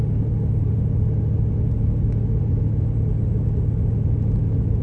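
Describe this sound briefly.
Peterbilt 379's Detroit Series 60 inline-six diesel with straight pipes, running steadily at a 70 mph highway cruise and heard from inside the cab as a constant low hum that holds the same pitch throughout.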